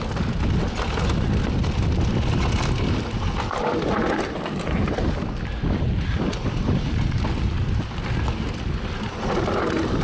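Wind buffeting the microphone of a mountain bike descending a dirt forest trail, over a steady rumble of tyres on the ground and frequent small knocks and rattles from the bike on rough terrain. The noise swells louder twice, about three and a half seconds in and again near the end.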